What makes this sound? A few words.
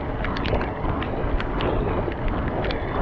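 bicycle wind noise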